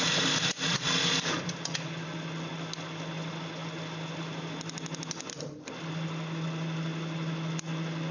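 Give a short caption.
Weiler capstan lathe running a cycle on a bar held in an ER collet chuck, with turret tools cutting at the bar end: loud, steady machine noise with a hum of steady tones.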